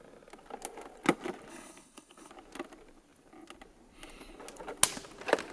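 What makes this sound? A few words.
footsteps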